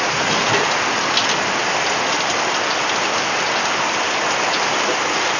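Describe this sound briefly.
Heavy rain falling steadily on corrugated metal roofs.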